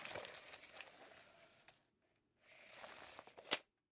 Measuring tape - pulling out and retracting.